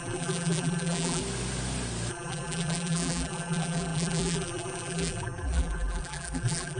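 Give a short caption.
UAZ off-roader's engine running steadily at low revs under load as it crawls over rough ground.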